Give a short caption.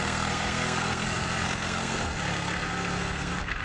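Exhaust of a 2025 Land Rover Defender 110's supercharged 5.0-litre V8, heard at the twin tailpipes under hard acceleration.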